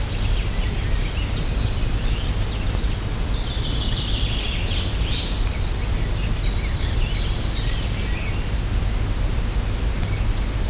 2x PZM microphones. Birds, Crickets, Bees.
Gelderland, Nederland